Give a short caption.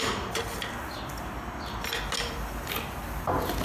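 Handling noise: bamboo kitchen tools knocked and set down in a cardboard box, with cardboard scraping and light rustling of plastic wrap. Several separate sharp knocks.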